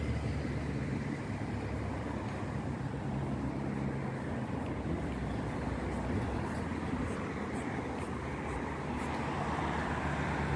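Steady road traffic: cars driving past on a multi-lane road, a continuous rumble of tyres and engines.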